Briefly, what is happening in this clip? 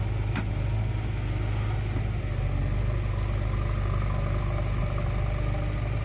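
JCB 3DX backhoe loader's diesel engine running steadily with a deep, constant drone as the machine works its backhoe arm in mud.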